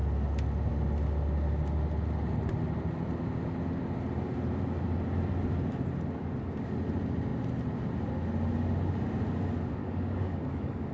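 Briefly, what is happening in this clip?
Heard from inside the cabin, a 2002 MCI D4000 coach's Detroit Diesel Series 60 engine pulls under way through its Allison automatic transmission.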